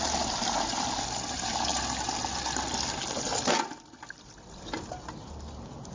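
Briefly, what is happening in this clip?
Bone broth poured from a pot through a stainless steel conical strainer into a glass jar.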